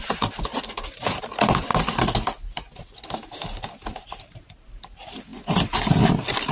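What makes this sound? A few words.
plastic bag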